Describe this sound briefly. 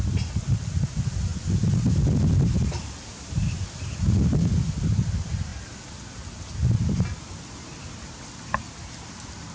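Wind buffeting the microphone in repeated low gusts, with leaves rustling.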